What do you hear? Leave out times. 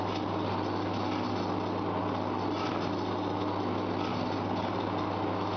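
Commercial double-drum meat shredder running steadily: a constant loud motor hum with a dense mechanical drone from its counter-rotating drums, and a few faint ticks.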